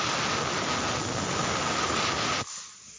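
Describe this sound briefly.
Aluminium pressure cooker whistling.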